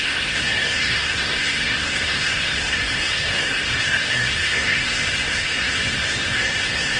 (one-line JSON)
{"title": "草楠濕地, 埔里鎮桃米里, Taiwan - Cicada and birds sounds", "date": "2016-06-07 12:13:00", "description": "Bird sounds, Cicada sounds\nZoom H2n MS+XY", "latitude": "23.95", "longitude": "120.91", "altitude": "591", "timezone": "Asia/Taipei"}